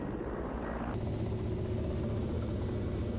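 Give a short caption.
Kamov Ka-52 Alligator attack helicopter in flight: a steady drone from its coaxial rotors and turbine engines.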